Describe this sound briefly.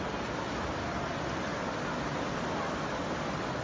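The Ganga in flood rushing past, a steady, unbroken noise of fast-flowing muddy floodwater.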